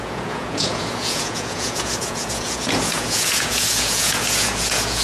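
A hand rubbing across a sheet of paper with a dry, scratchy sound and a few sharp clicks, starting about halfway through and loudest just before it stops.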